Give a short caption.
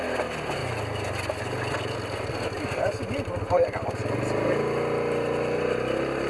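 Polaris side-by-side's engine running under way, its pitch rising and falling with the throttle, with a few sharp knocks along the way.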